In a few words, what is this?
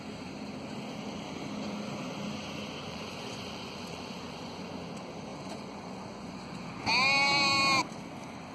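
sheep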